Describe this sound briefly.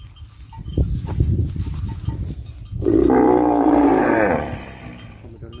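Cattle mooing.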